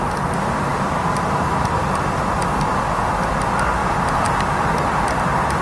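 Steady low background hum of outdoor ambience, with a scatter of faint ticks.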